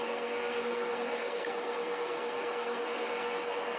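A steady low electrical hum runs throughout. Over it comes a single light click about one and a half seconds in, then brief soft rustles of suit fabric as a jacket is lifted and turned over near the end.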